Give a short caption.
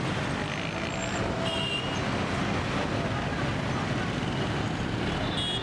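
Busy city road traffic.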